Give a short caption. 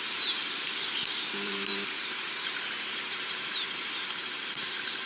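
Outdoor shoreline ambience: small birds chirping over a steady hiss.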